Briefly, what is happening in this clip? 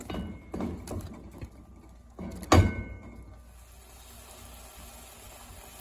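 A few knocks and one sharp clack of kitchen utensils.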